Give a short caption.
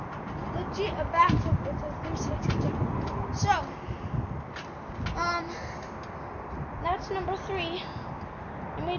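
A child's voice talking indistinctly, with thumps from bouncing on a backyard trampoline.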